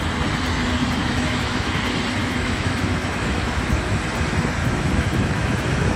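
Steady jet turbine noise, with wind rumbling on the microphone.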